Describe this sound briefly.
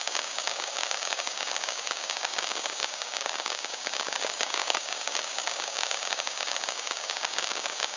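Several Crowning Glory sparklers burning together, giving a steady, dense crackling hiss of spraying sparks.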